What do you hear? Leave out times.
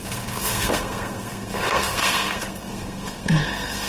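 Sheets of old paper in a folder being turned and handled.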